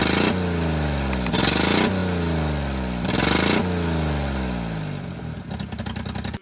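Daihatsu Hijet pickup's small engine running and revved three times, the pitch falling back toward idle after each rev. It cuts off suddenly about six seconds in.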